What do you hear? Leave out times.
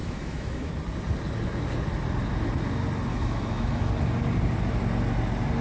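Scania R tractor unit's diesel engine idling steadily.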